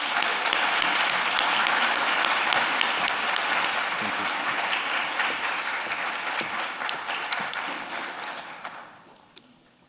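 Audience applauding, with one person's louder, sharper claps close by standing out over the crowd. The applause starts suddenly and dies away about eight and a half seconds in.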